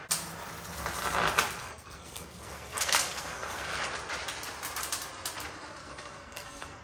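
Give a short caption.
Thin protective plastic film being peeled off a large TV screen, crinkling and rustling in irregular bursts with a few sharp clicks.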